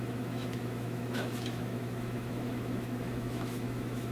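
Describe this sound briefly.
Steady low hum of room noise, like a fan or appliance running.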